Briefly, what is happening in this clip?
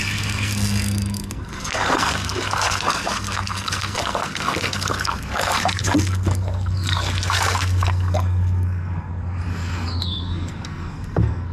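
A small bass splashing and thrashing at the water's surface as it is reeled up beside the boat and swung out of the water. There are a few handling clicks later on.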